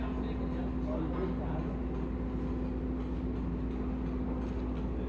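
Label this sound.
steam engine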